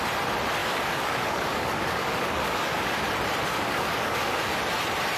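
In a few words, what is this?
firecrackers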